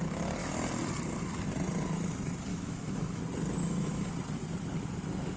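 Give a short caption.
Trials motorcycle engine running at low revs while the bike creeps down a rocky slope.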